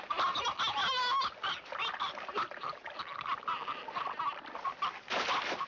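Horror film soundtrack: a woman screaming and crying out in broken, choking bursts as a zombie bites into her throat. The loudest outburst comes about five seconds in.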